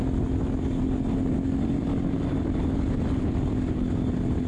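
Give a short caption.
Racing kart engine running hard at high revs on track.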